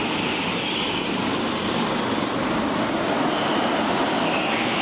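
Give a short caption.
Several go-kart engines racing, a dense continuous engine noise that shifts abruptly a few times as karts pass.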